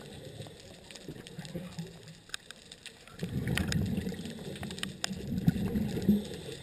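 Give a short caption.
Scuba diver's regulator breathing underwater.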